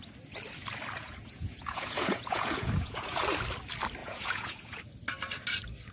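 Water sloshing and splashing as someone wades through shallow floodwater, with a few sharp knocks.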